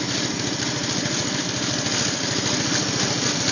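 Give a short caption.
Riding lawn mower's Briggs & Stratton four-stroke engine running on propane, a steady rapid firing beat while the mower is driven.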